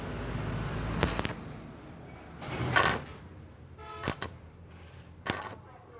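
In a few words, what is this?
welding arc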